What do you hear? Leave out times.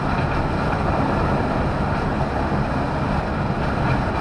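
Steady engine drone with tyre and wind noise inside a lorry cab cruising at motorway speed.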